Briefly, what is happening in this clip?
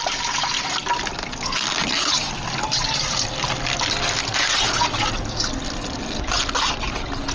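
Water trickling and splashing as cabbage leaves are washed by hand, with scattered clicks and knocks of the leaves and container.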